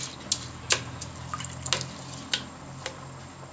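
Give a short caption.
A spoon pressing and smoothing rice flat in a pot of simmering plov liquid.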